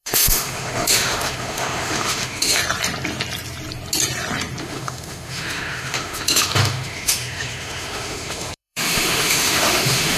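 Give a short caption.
Wooden spatula stirring watery snail curry in a metal kadai, knocking and scraping against the pan with the liquid sloshing.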